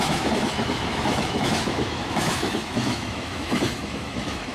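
Freight train's container wagons rolling past, wheels clacking in a regular rhythm over the rail joints over a steady rumble. The sound slowly fades as the end of the train draws away.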